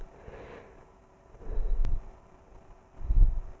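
A variac's knob being turned by hand to raise the current. It gives two low, dull bumps of handling noise, about one and a half seconds in and near the end, and a single sharp click around two seconds.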